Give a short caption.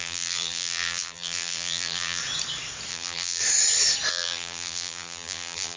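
Two people slurping and chewing instant noodles, with short wet sucking slurps and mouth clicks.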